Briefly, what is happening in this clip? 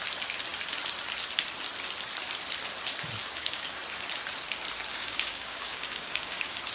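Steady hiss of a shallow creek running over rocks, with many small scattered ticks of splashing water.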